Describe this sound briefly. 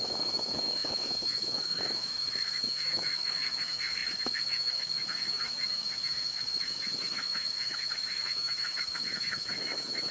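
Outdoor marsh ambience: a steady high-pitched whine over dense, fast chirring.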